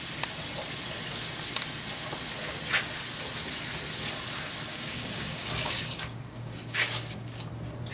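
Tap water running into a sink, steady for about six seconds while a fiberglass casting roll is wetted, then shut off. A few short clicks and knocks follow as the roll is handled and wrung out.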